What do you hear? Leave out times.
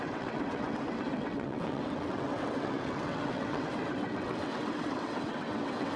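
CSX freight train of empty coal hopper cars passing close at speed: a steady rumble and rattle of wheels over the rails, with a steady low drone underneath.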